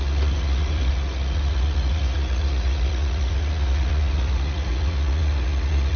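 Steady low hum of a running air compressor motor, unchanging throughout.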